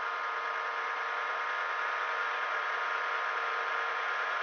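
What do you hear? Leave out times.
Warco Major GH geared-head mill-drill running steadily with an even whine, several steady tones at once, while a twist drill bores down through a clamped metal plate.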